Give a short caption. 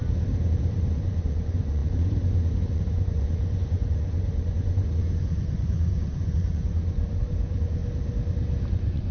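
Kawasaki KVF 750 Brute Force's V-twin engine running steadily at low revs as the quad crawls along a muddy trail.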